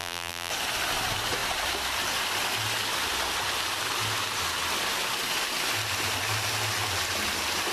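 Steady rushing, splashing water, with a faint low hum that comes and goes underneath.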